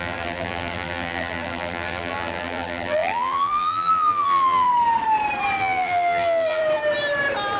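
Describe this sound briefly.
A fire engine passing slowly, its engine running under crowd chatter.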